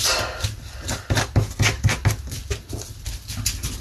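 Ink blending tool dabbing and rubbing ink onto the edge of a paper page: a quick run of soft taps and scuffs, about three or four a second.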